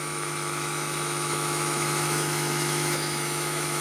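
Cassette deck playing the start of an old Klarion C45 tape before the recording begins: a steady hum with several fixed tones over tape hiss, slowly getting louder.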